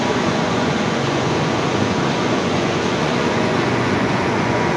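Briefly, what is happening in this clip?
Akyurek seed-cleaning machinery running: a loud, steady mechanical hum and noise from the screen cleaners' electric motors, vibrating sieves and aspiration fans, with a couple of faint steady tones.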